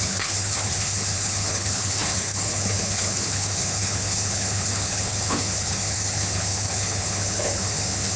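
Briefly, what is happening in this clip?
Chopped onion, peppers and green chilli sizzling in oil in an aluminium pan, stirred with a metal spoon that clinks and scrapes against the pan now and then.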